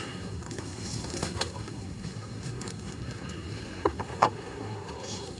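Small fishing boat's engine idling with a steady low hum, with a few sharp knocks as the gillnet is worked aboard.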